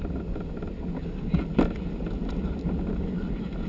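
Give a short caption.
Luge cart rolling down a concrete track: a steady low rumble of the wheels on the track, heard through a body-mounted camera's microphone with some wind noise.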